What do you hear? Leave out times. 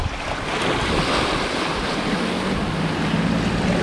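Wind buffeting the microphone over the rush of breaking waves and foaming wake along a sailboat moving fast through rough open ocean.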